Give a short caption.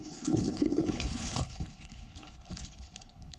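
A plastic geocache container and a zip-lock bag are handled and opened, giving rustling and crinkling of plastic with a few sharp clicks.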